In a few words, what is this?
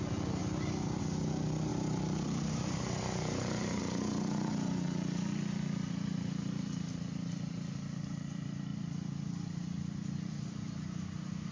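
engine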